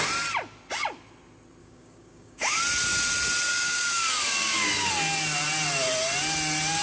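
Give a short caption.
Pneumatic cut-off wheel cutting through metal grille mesh.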